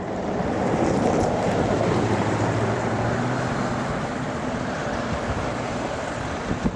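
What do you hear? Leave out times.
Strong wind blowing on the microphone as a steady rushing noise.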